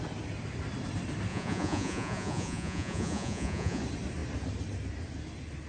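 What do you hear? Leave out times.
Freight train rolling past at speed: a continuous rumble of steel wheels on the rails, its loudness swelling and easing as the cars go by.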